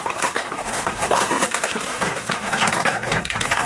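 Clear plastic packaging crinkling and rustling in a dense run of irregular crackles as hands unwrap bagged toy figures. It stops near the end.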